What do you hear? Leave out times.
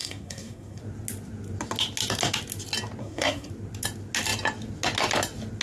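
Ice cubes being pushed out of a plastic ice cube tray and dropped into a stainless-steel tumbler of iced coffee.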